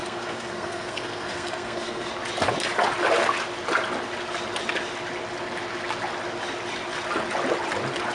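Swimming-pool water lapping and splashing, with a run of louder splashes about two and a half seconds in as a man wades into the pool carrying a puppy.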